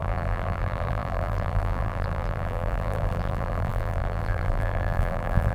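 Horse jogging on a soft sand arena: muffled hoofbeats in the dirt over a steady outdoor hiss, with a faint thin whistle in the second half.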